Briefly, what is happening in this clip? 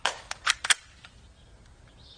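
Spring-powered Walther P99 airsoft pistol being cocked and fired.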